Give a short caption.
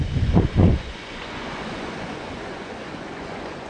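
Wind buffeting the action-camera microphone in loud, rough low gusts while riding a bike.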